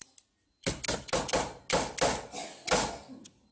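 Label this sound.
pliers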